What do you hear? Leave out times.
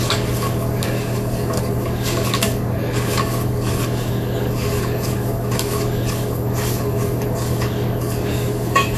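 Light clicks and clinks of faucet mounting nuts being threaded on by hand against the underside of a porcelain sink, with a few louder clicks now and then. A steady low hum runs underneath.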